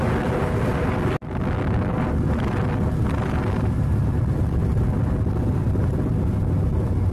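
Wind rushing over the phone's microphone on a motorbike moving at speed along a highway, with vehicle rumble underneath; the sound briefly drops out about a second in.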